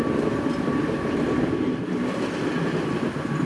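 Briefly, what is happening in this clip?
Single section of a 2TE116 diesel locomotive running, its V16 diesel engine working as the locomotive moves over the track, with wheel clicks and clanks from the rails.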